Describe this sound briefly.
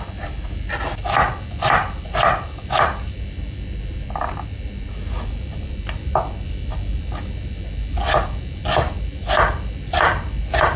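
Kitchen knife dicing cucumber on a plastic cutting board.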